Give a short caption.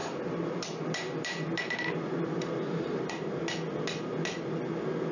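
Hand hammer forging a red-hot steel knife blade on a 132-pound Vevor steel anvil: runs of quick blows with short pauses between them, each blow ringing briefly. A steady low hum runs underneath.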